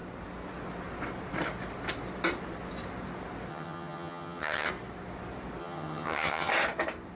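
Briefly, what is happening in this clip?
Metal cookware being handled: a stovetop smoker pot and its rack knocked and set in place, in several short bursts of clinks and clanks.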